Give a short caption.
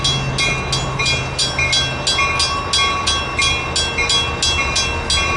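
Grade-crossing warning bell ringing steadily in rapid even strokes as CSX GP40-2 diesel locomotives approach, their low engine rumble building.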